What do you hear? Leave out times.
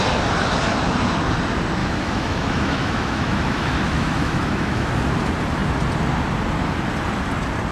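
Airbus A330-200's twin Rolls-Royce Trent 772 turbofans on final approach at low power.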